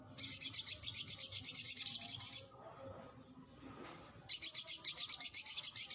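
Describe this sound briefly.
Caged sogok ontong sunbird singing.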